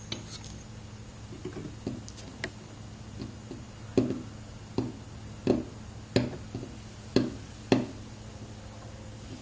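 Steel seal-carving knife pushed through a seal stone in short cuts, each a brief scrape. A few faint strokes come first, then about six louder ones in quick succession, roughly one every half to one second.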